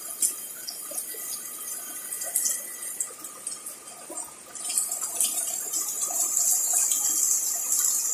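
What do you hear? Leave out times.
Heavy rain pouring onto a balcony and its potted plants, with splashing and dripping water.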